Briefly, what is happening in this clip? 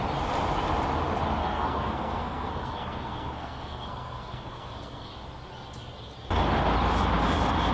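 Steady city ambience with a hum of distant traffic.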